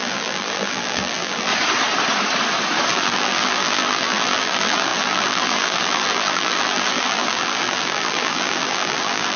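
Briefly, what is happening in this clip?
Stream water rushing steadily.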